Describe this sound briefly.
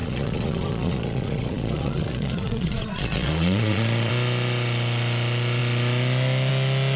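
Portable fire pump engine running rough and uneven.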